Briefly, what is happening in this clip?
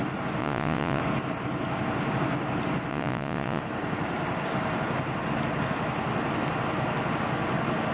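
Steady in-cab drone of a semi truck cruising at highway speed: the diesel engine's low hum mixed with tyre and wind noise.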